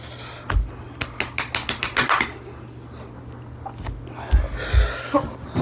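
Handling noise from a smartphone being picked up and held out: a quick run of about ten sharp clicks that come faster over a second or so, then a few softer taps and rustles.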